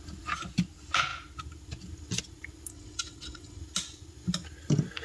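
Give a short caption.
Scattered clicks and knocks of a semi-automatic rifle being handled on a rubber bench mat, its upper receiver lifted off the lower receiver and fitted back.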